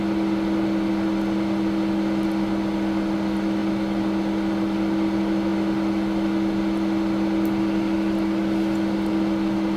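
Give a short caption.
Hot air rework station blowing.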